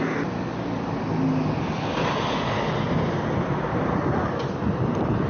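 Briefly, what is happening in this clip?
Street traffic with a heavy diesel truck engine running close by.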